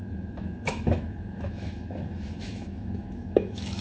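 Milk poured from a glass into a small blender cup: a short splashing pour near the end, just after a sharp knock of glass against the cup. Before it come a few light clicks of the cup and glass being handled, over a steady faint hum.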